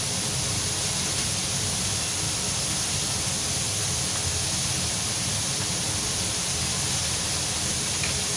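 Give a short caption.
Vegetables sizzling in a hot wok, a steady hiss, with a few scrapes and taps of a metal spatula against the wok.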